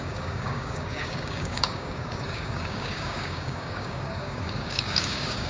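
Low, steady background noise with a faint tap about two seconds in and a couple more about five seconds in.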